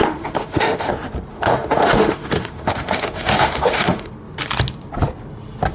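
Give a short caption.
A Panini Prestige 2021 football-card Mega Box and the wrapped card packs inside it being torn open by hand.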